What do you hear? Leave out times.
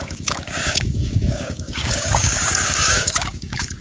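Shallow muddy water splashing and sloshing in irregular bursts as hands grope through it and pull out small fish. A steady low mechanical throb runs underneath.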